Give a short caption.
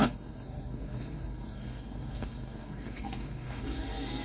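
Insects chirring in a steady high drone.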